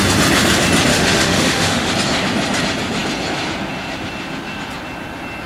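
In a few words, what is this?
freight train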